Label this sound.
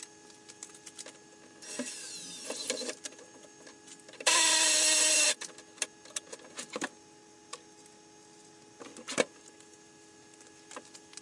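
power drill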